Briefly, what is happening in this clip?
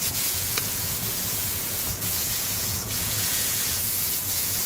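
Tomahawk beef steak sizzling steadily in a smoking-hot oiled grill pan as it sears on all sides, with a few brief dips in the sizzle.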